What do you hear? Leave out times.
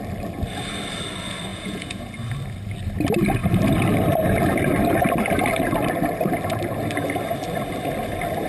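Underwater sound of a scuba diver breathing through a regulator.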